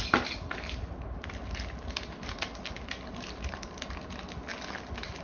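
Thin plastic wrapping crinkling and crackling with many small clicks as it is handled and opened, with one sharper click about half a second in.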